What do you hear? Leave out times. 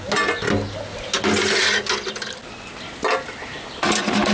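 Chickens calling, with scattered knocks and clatters.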